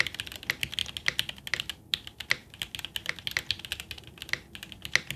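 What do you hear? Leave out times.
Fast, continuous typing on a Maxfree K3 mechanical keyboard in stock form, with Gateron Yellow linear switches and PBT keycaps. It is a dense, even run of key clacks with a few brief pauses.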